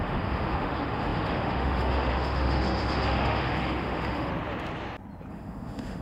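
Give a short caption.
Wood fire burning in a CAGEDBIRD large wood stove.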